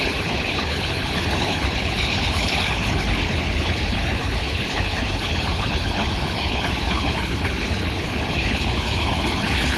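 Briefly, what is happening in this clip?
Freight railcars of a long mixed freight train rolling past, their steel wheels on the rails making a steady, loud rumble.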